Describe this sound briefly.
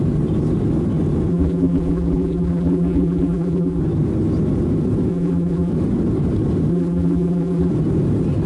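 Steady, deep cabin noise inside a Boeing 737-700 climbing out after takeoff: its CFM56-7B turbofan engines and the airflow over the fuselage, heard from a seat beside the wing.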